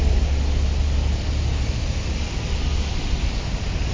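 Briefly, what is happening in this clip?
Rainy city street ambience: a steady low rumble of traffic and a nearby idling engine under an even hiss of rain and tyres on wet pavement.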